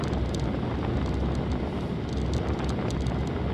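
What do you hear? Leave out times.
Steady rush of wind buffeting the microphone of a bicycle-mounted camera on a fast downhill ride, mixed with the rumble of the tyres on the road.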